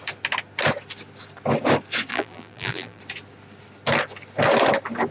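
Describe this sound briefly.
A gloved hand handling an upside-down Wyse PCE plastic keyboard and its coiled cord.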